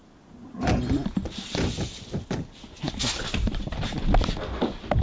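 Loud, rapid, irregular banging and thudding that breaks out suddenly about a second in, with rustling and clatter mixed in.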